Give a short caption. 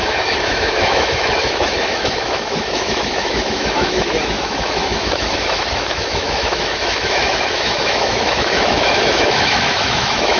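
Train running at speed, heard from aboard a coach: a steady rumble and rushing wheel-on-rail noise with clickety-clack over the track.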